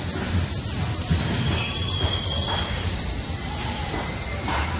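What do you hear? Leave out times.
Steady, high-pitched, finely pulsing drone of an insect chorus, with a few short bird chirps now and then.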